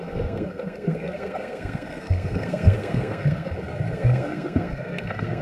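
Muffled underwater sound heard through a camera held below the surface: a steady watery hiss with irregular low thumps and knocks.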